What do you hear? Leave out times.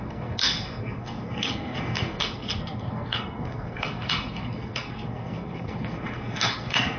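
Small plastic figurine package being picked open by hand: faint scattered clicks and crinkles.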